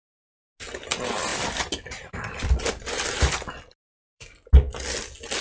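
Foam packing end pieces and plastic wrap being handled and pulled off a boxed bench power supply: rustling and crinkling in stretches, with a few dull thumps as pieces are set down, the loudest about four and a half seconds in.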